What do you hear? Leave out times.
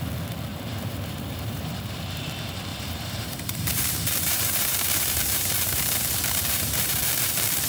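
Black Cat 3 Minute Fountain, a consumer ground fountain firework, burning with a steady hiss of spraying sparks.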